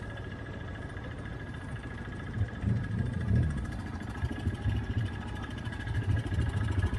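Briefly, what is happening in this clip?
ATV engines running at a steady idle, with a quad revving up and back down several times as it drives through shallow water.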